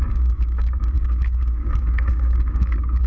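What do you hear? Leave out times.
Wind buffeting the microphone of a camera on a moving mountain bike, a steady low rumble. Frequent sharp clicks and knocks come from the bike rattling over the dirt trail.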